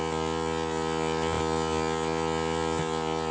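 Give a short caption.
Petrol grass trimmer (brush cutter) with a nylon line head, its engine running under load while cutting grass.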